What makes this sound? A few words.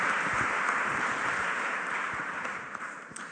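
applause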